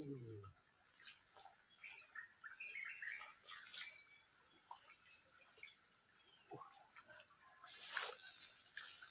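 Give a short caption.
Steady high-pitched insect chorus in tropical forest.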